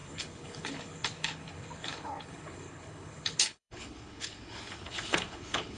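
Scattered light clicks and taps, irregular and a few per second. The sound cuts out completely for a moment about three and a half seconds in, and the taps come thicker after it.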